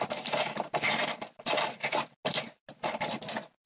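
Packaging tape being pulled off the roll and wrapped around tin cans: a run of short, irregular crackles with brief gaps, faint.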